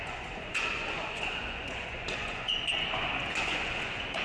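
Pickleball paddles striking a plastic pickleball during a rally: a series of sharp pops, about six in under five seconds, each with a short ring.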